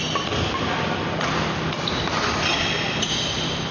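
Badminton doubles rally: sharp racket hits on the shuttlecock at irregular intervals, mixed with short high squeaks of court shoes on the gym floor.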